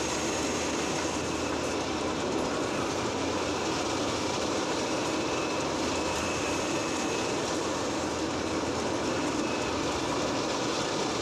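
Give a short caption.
Liebherr R 980 demolition excavator at work: engine and hydraulics running steadily under dense working noise, with thin high squeals coming and going.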